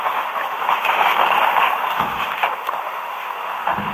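Choppy water lapping and splashing against a sit-on-top kayak's hull, with a couple of dull knocks.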